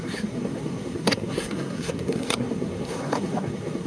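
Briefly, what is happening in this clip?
Boat engine idling with a fast, even low pulse, and a few sharp clicks scattered over it.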